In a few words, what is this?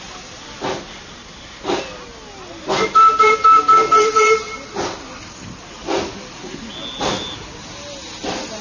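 steam locomotive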